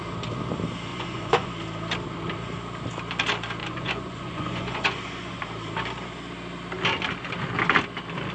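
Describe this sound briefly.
JCB 3DX backhoe loader's diesel engine running steadily under load while the backhoe works. Bursts of clatter and scraping come from the bucket digging into stony soil and dumping it into the trolley, several times.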